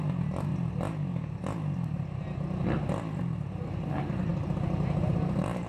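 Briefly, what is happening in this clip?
Several dirt bike engines running together at idle with occasional revs, a steady low drone.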